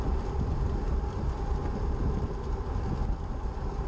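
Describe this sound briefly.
Steady road noise of a vehicle driving at highway speed, tyre and wind noise with a deep rumble and a faint steady whine over it.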